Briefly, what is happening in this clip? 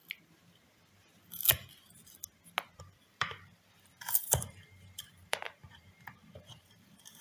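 Wood chisel worked by hand, paring away the waste wood to smooth the bottom of a shallow drilled recess in a board.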